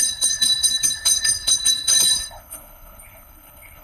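A pooja hand bell rung rapidly, about six strikes a second, with a bright ringing tone. It stops a little under two and a half seconds in.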